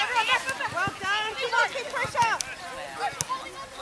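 Several distant voices of players and spectators calling and shouting over one another, too far off to make out words, with a few short clicks among them.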